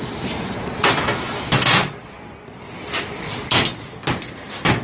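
Irregular sharp knocks and clanks, about half a dozen, as a metal level and hand tools are handled and set down on a large flat sheet of sheet metal.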